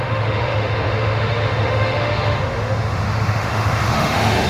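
Union Pacific freight train's diesel locomotives, led by an EMD SD70ACE, running as they approach: a steady low engine drone with a whine above it, growing slightly louder toward the end.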